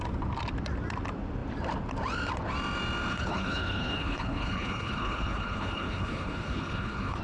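Electric motor of a Nitro Z21 RC fishing boat, a high whine that climbs in pitch about one and a half seconds in as the boat takes off, holds steady while it runs across the pond, then drops and stops near the end. A few light clicks come before it starts.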